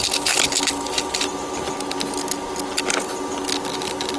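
Scattered small clicks and taps of small metal screws being handled and turned with a hand screwdriver into the side of a double-DIN car stereo head unit, busiest in the first second or so, over a faint steady hum.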